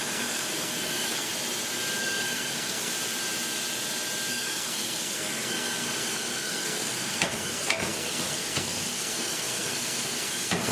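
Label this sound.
hammer on anvil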